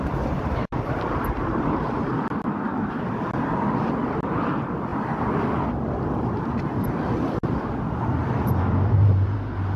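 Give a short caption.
Road traffic.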